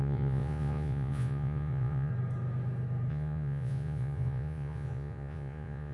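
CSX diesel locomotive engine heard as a steady low drone that slowly fades. A single sharp click comes at the very end.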